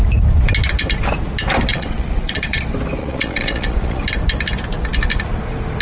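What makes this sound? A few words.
wind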